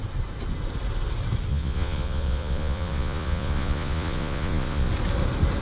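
2004 Honda Accord on the move: steady road rumble with wind buffeting the microphone.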